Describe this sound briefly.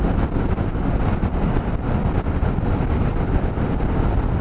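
A motorcycle riding steadily at road speed, heard from the rider's own microphone: a constant rush of wind and road noise with the engine running underneath.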